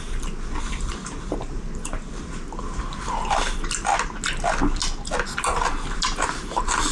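A person chewing a mouthful of cubed radish kimchi (kkakdugi) close to the microphone: irregular mouth clicks and crunches, several a second.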